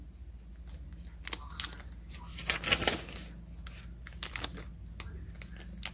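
Small plastic zip bag of glass beads crinkling as fingers handle it, in scattered short rustles, the busiest about three seconds in, over a steady low hum.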